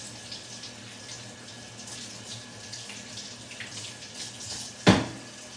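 Kitchen tap running into a stainless steel sink, with small clinks of things being handled in it and one sharp knock a little over halfway through.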